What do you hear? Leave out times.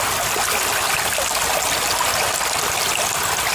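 Floodwater spilling over a low ledge, a steady rush of running water.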